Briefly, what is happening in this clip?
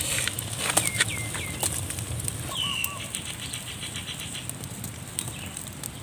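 Open fire of dry palm fronds and sticks crackling, with scattered sharp pops. Birds chirp a few times in the background, including quick repeated trills.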